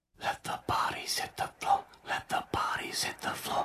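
A person's voice speaking in a breathy, whisper-like way, in short uneven bursts, the words indistinct.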